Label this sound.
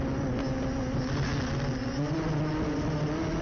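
drone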